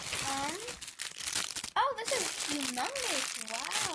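Plastic packaging crinkling and rustling as a packaged squishy toy is pulled out of a plastic mailer bag, with a few short wordless vocal sounds gliding up and down in pitch.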